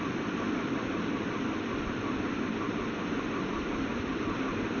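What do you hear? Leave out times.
Steady room noise: an even hum and hiss that does not change.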